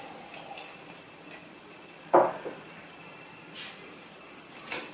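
Plastic Lego pieces being handled on a countertop: one sharp clack a little over two seconds in, a smaller one right after, and a couple of faint clicks later.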